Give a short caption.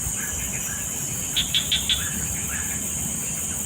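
Swamp-side insect chorus: a steady high-pitched insect drone.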